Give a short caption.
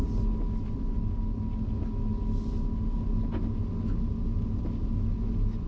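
Cabin of a GMC Hummer EV driving over an off-road course: steady low road and tyre rumble with a faint steady hum, and a few brief clicks scattered through it.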